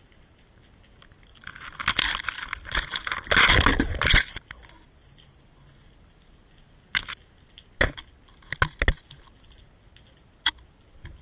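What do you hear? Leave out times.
An inline underwater camera on a fishing rig scraping and knocking against the gravel and stone seabed as the rig is moved, heard as irregular bursts of scraping.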